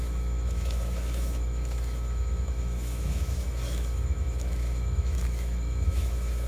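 A steady low hum, with faint scraping and squishing from a spatula folding and pressing macaron batter against the side of a glass bowl.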